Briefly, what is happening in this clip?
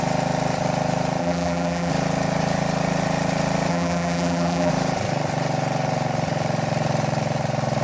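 Craftsman Yard Bug's 10 hp Briggs & Stratton engine running steadily just after starting, on a newly fitted aftermarket replacement carburetor.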